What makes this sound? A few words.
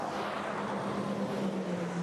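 whistle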